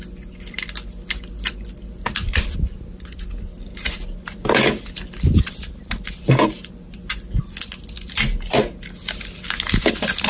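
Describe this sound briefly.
Hands handling a taped cardboard card mailer: scattered, irregular clicks, taps and crinkles of cardboard and tape.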